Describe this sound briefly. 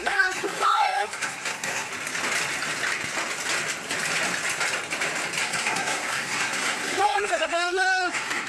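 Hail and rain falling steadily on a concrete yard, a constant hiss. High-pitched voices call out several times over it.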